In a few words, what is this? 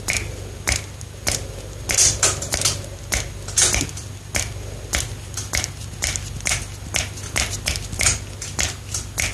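finger snapping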